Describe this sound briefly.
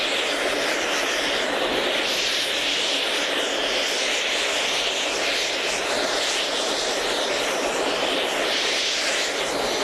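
Loud, steady rush of wind and train running noise, heard with the microphone held out of a carriage window on a steam-hauled train at speed.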